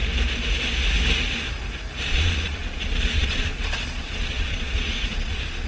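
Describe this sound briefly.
Riding a BMW R1200 motorcycle: the flat-twin engine running under a low road rumble and wind rushing over the microphone.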